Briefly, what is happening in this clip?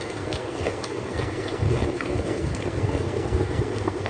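Fingers mixing rice with curry gravy on a steel plate.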